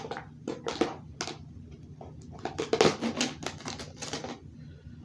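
Pringles can being handled and opened, the lid and seal crinkling: a run of sharp crackling clicks and rustles, thickest about three to four and a half seconds in, then dying down.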